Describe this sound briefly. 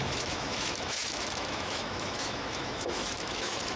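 Irregular knocks and clicks of a knife cutting sundae on a wooden cutting board.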